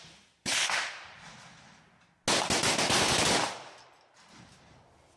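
Pistol shots on a firing line: one shot at the start and another just under half a second in, then a rapid burst of many overlapping shots for about a second, around two and a half seconds in.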